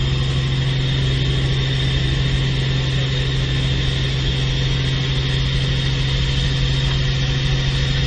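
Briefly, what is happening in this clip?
Helicopter in flight heard from inside the cabin: a steady engine and rotor drone, with a strong constant low hum and a fainter high whine that do not change.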